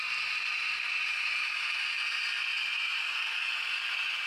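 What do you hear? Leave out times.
Rivarossi E428 model electric locomotive, sound version, running along the layout track.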